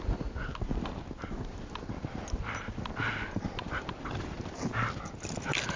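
Crunching footsteps in deep snow as a dog on a leash plods and plunges through it, an irregular run of soft crackly steps. A few sharper clicks stand out about five and a half seconds in.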